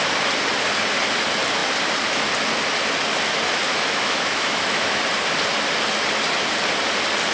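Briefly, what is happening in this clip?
Heavy rain falling steadily on leafy trees, bushes and a wet dirt road: an even, unbroken hiss with no letup.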